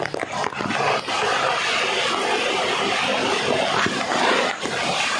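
Water rushing and splashing over rocks in a steady hiss, with a few short sharp sounds in the first second.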